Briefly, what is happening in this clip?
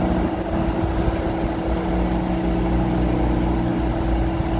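Idling road vehicle engine.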